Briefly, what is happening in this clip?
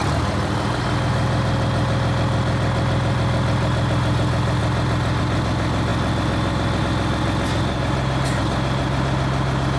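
Scania P92H truck's diesel engine running steadily while the hydraulic hook arm lifts. A faint high whine climbs slowly in pitch throughout. The engine note shifts slightly a few times, each shift marked by a sharp click.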